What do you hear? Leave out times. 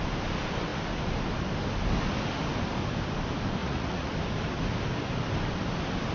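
Steady rush of stream water flowing through a small concrete weir, mixed with a low rumble of wind on the microphone.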